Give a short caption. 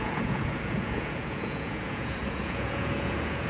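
Steady engine and tyre noise heard from inside a moving car's cabin, even throughout with no single event standing out.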